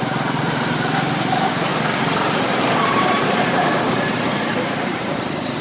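Low steady engine hum over outdoor background noise, weakening about halfway through.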